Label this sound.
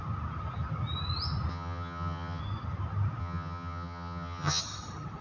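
golf club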